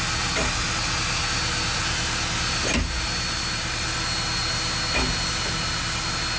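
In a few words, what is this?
sledgehammer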